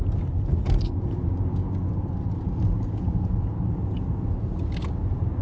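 Low, steady rumble of a car heard from inside its cabin, with a few faint clicks.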